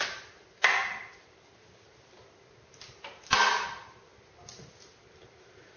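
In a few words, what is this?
cable handling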